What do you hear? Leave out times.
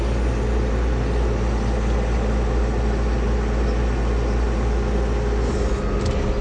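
Telehandler's diesel engine running steadily, heard from inside its cab as the machine moves, a low rumble with a pitched note that rises and falls slightly with engine speed.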